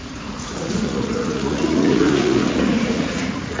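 Liquid being poured into a glass funnel and trickling down through a glass spiral tube into a flask, a steady pouring sound that starts about half a second in and lasts until just before the end.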